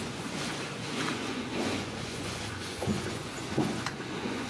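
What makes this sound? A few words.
room ambience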